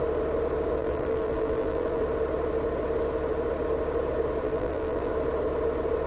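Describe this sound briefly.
International Harvester 1066 tractor's diesel engine idling steadily.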